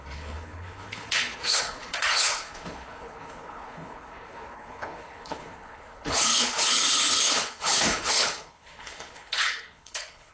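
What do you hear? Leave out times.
Cordless drill used on the back of a wooden picture frame. It runs in a few short bursts.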